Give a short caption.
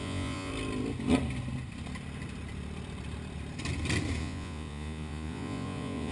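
Sport motorcycle engine running at low road speed.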